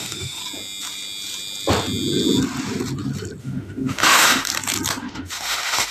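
Plastic bubble wrap crinkling and rustling as hands handle and unwrap a package, with one loud, short burst of rustling a little past the middle.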